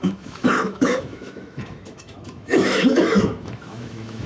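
A person coughing close to the microphone: a couple of short coughs about half a second in, then a louder, longer bout of coughing around two and a half seconds in.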